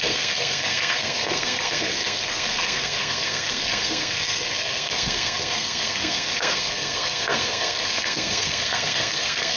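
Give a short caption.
A steady crackling hiss throughout, with a few sharp taps of a cleaver cutting through tomatoes onto a wooden chopping board.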